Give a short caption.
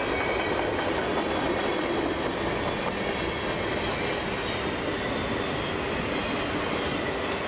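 Freight cars of a mixed manifest train rolling past close by: steady wheel-on-rail noise with clicking over the rail joints and a faint high squeal from the wheels.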